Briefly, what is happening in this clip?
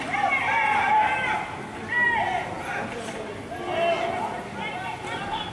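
Spectators shouting encouragement during a full-contact karate bout.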